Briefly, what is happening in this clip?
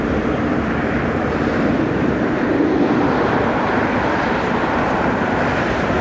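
Boeing 777 on final approach, its jet engines making a steady, broad rushing noise.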